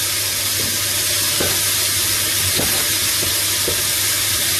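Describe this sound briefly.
Bacon frying in a pan with a steady sizzle.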